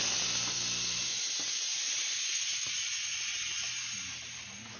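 Pressurized gas hissing steadily through a refrigeration manifold gauge set and hose on a window-type air conditioner during a leak test, fading out near the end.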